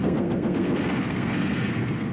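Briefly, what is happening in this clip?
Battle sound: a continuous din of small-arms gunfire over a deep rumble.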